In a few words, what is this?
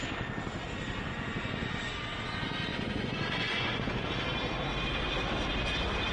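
helicopter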